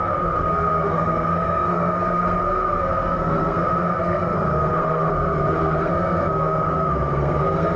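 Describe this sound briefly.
Blade 350 QX quadcopter's electric motors and propellers whining steadily, heard up close from on board, the pitch wavering slightly as it adjusts in flight.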